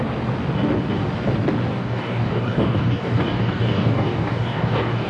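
Steady rumbling noise with a low hum and a few faint clicks.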